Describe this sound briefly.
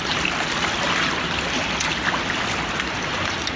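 River water washing and lapping against a rocky bank: a steady wash that swells a little now and then.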